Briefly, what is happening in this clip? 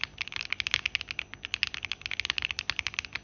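Steady typing on a Dots87 mechanical keyboard fitted with Clould switches, a polycarbonate plate and GMK Oblivion keycaps: a continuous run of key clacks.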